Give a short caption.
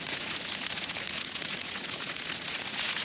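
Dry broomsedge grass burning close by: a dense, steady crackling of the flames.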